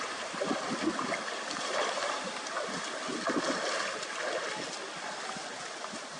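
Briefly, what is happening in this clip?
Shallow canal water splashing and gurgling as a tangled clump of branches and trash is pulled out of a clog and a person wades through the water.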